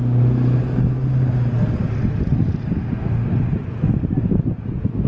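Wind buffeting the microphone with an uneven low rumble, and a vehicle engine's steady low hum through roughly the first half.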